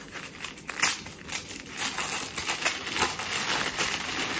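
Tissue paper crinkling and crackling as hands unwrap a paper-wrapped bundle, in irregular bursts with a sharper crackle about half a second in.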